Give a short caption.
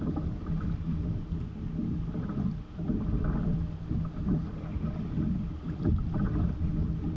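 Fast-flowing whitewater river and wind buffeting the camera microphone while a kayak is paddled through it.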